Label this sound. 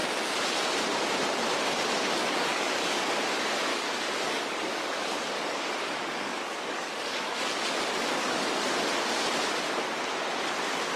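ocean waves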